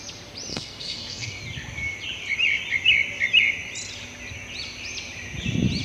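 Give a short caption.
Many small birds chirping and singing in quick rising notes over a steady high-pitched whine.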